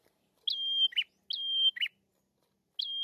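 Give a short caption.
A caged prenjak, a small rufous-capped songbird, calling in short phrases of two or three sharp notes, each note a high tone that drops off steeply.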